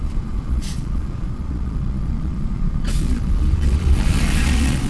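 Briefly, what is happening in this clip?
Car interior noise: a steady low rumble of engine and road, heard from inside the cabin, with a few faint clicks.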